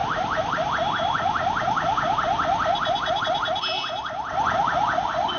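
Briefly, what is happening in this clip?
Heavy road traffic on a wide city avenue: car and motorcycle engines running and tyres passing as a stream of vehicles pulls away.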